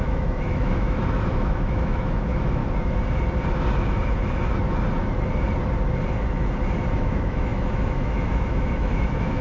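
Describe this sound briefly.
Semi truck driving at a steady speed: a constant low drone of engine and road noise, with a few faint steady whining tones above it.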